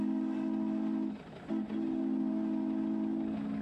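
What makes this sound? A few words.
steam locomotive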